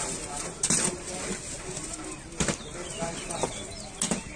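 Baked loaves of bread being handled and set into a woven wicker basket: three short, sharp knocks about a second in, midway and near the end, over soft rustling of cloth and wicker.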